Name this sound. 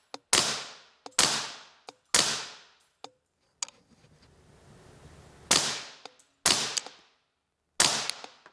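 rifle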